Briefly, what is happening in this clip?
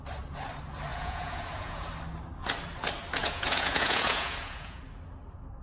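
Ratchet tightening the power steering pump's mounting bolts: scattered clicks.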